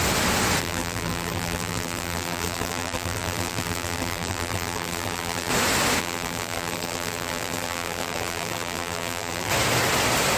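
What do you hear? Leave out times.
Steady rain falling.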